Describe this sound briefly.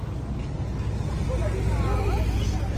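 Busy street noise: crowd voices chattering.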